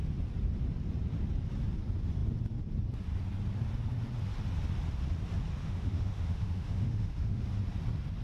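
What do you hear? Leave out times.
Wind buffeting an outdoor microphone over surf washing onto a beach, a steady loud rumble.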